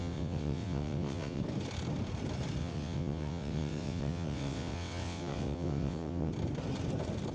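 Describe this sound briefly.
Passenger train running along the track, heard from its open doorway: a steady, loud rumble of wheels on rails.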